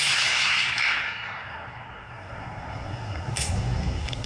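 A 300 AAC Blackout rifle fires a single subsonic round: one sharp, loud report that fades out over about a second, with a fainter crack about a second after it. A few light clicks follow near the end.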